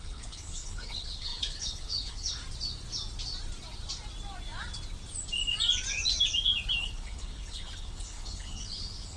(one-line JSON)
{"title": "corner Barr Lane, Chickerell, by stream", "date": "2011-04-10 14:48:00", "description": "spring, stream, birds, Barr Lane, Chickerell", "latitude": "50.63", "longitude": "-2.51", "altitude": "18", "timezone": "Europe/London"}